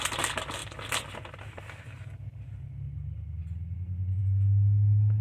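Plastic bag of shredded cheese crinkling as it is handled and opened. From about halfway in, a low droning hum, like an engine, swells and becomes the loudest sound: a background noise, not from the cooking.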